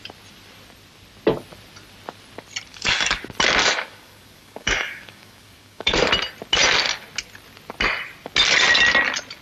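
A plaster bust being broken apart, its pieces cracking and crunching in a series of short bursts. The loudest is about three and a half seconds in, and the last and longest comes near the end.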